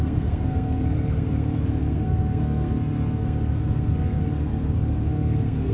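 Cabin noise of a Boeing 787-8 climbing after takeoff, its Rolls-Royce Trent 1000 engine running at high thrust: a steady, loud, deep roar with a faint steady whine above it.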